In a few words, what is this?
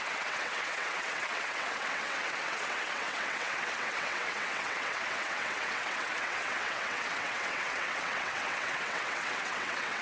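applause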